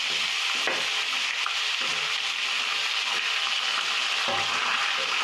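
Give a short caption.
Hot oil frying steadily in a pan, a constant sizzle, as chopped onions are scraped in from a steel plate with a wooden spatula, with light scrapes and taps of the spatula.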